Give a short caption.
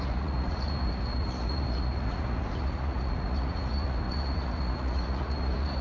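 Japanese wind bells (furin) ringing continuously with a steady high tone, over low wind rumble on the microphone.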